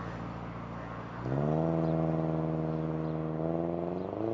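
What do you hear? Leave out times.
Air Tractor AT-402B agricultural plane's turboprop engine and propeller.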